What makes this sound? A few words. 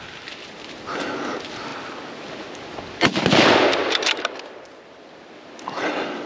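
rifle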